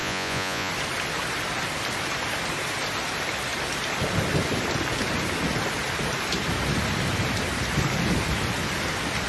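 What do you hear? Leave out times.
Heavy rain pouring steadily. Low rumbles of thunder roll in several times.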